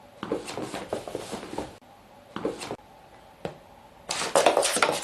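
A cat scrabbling and pouncing on a shaggy rug: several bursts of scratchy rustling as its claws catch the pile and the rug is dragged and bunched on the wooden floor, the longest and loudest run starting a little past four seconds in.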